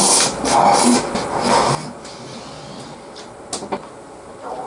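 A man slurping and shovelling beef-bowl rice into his mouth from the bowl rim with chopsticks: three loud, airy slurps in the first two seconds. After that comes quieter chewing with a few small clicks.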